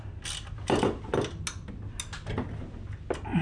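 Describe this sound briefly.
Ratchet wrench clicking in short irregular runs as a bolt of the intake support bracket is tightened into the engine's aluminum cylinder head.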